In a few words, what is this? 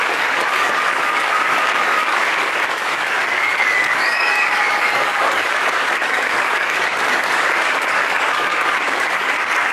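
audience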